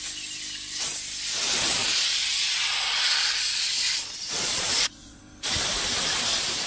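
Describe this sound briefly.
Compressed-air blow gun hissing as it blows dust out of a radiator core.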